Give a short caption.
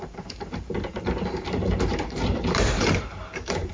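Scattered small metallic clicks, taps and handling noise from a hand tool and fingers working at a steel 4x4 electrical box and its exposed-work cover.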